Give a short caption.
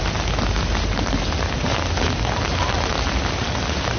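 Steady rain falling, with many small sharp drop impacts and a low rumble underneath.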